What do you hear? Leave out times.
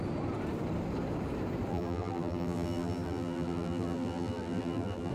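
Steady, loud running of a city bus's diesel engine close by, mixed with downtown street traffic noise.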